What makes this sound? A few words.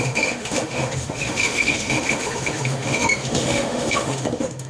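water tap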